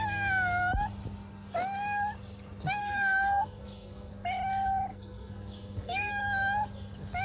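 Tabby street cat meowing over and over, about one short meow a second, each rising at the start and then held level. A hungry stray calling to a person for food.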